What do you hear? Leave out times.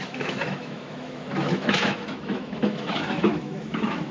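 Hitachi hydraulic excavator's diesel engine running steadily, with repeated sharp clanks and knocks from the machine as it works.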